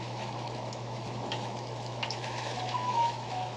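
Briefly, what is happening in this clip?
Food stall kitchen sounds: a steady hum under a hiss of deep-frying oil, with scattered clicks and clinks of utensils and plastic containers.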